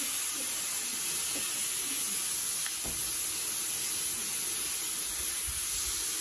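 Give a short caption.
Car fire burning: a steady hiss and crackle of flames.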